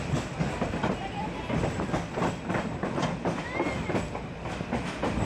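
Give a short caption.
Narrow-gauge railway carriage running along the track, heard from its open side: a steady rumble with irregular clicking and clattering of the wheels on the rails.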